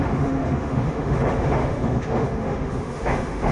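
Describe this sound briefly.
Inside a Ryutetsu 5000-series electric commuter car standing at a platform: a steady low hum of the car's equipment with scattered clicks and knocks, and a faint tone that slowly falls in pitch as the whole sound gradually fades.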